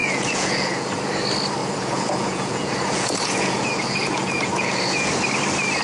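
Insects chirping in short repeated calls over a steady low hum.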